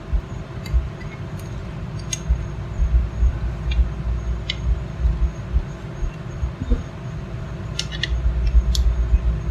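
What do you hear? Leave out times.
Scattered small clicks and plastic rattles as the parts of a plug's strain relief are fitted by hand into its plastic housing, with low handling bumps, over a steady faint hum.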